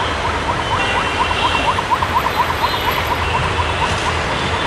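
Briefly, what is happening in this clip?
Approaching metre-gauge diesel train.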